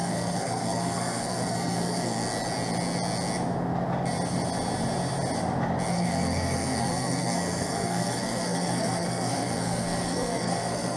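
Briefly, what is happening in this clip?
Tattoo machine running steadily with its needle working into the skin along the stencil lines: a continuous, even hum.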